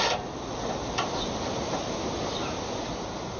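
Small handling noises as a washer and nut are fitted onto the lawnmower's handle bolt: a short scrape at the start, then a single small click about half a second in, with a few faint ticks over a quiet outdoor background.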